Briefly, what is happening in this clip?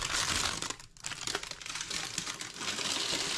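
Baking parchment crinkling and rustling as a loaf sitting on it is handled and lowered back into an air fryer drawer.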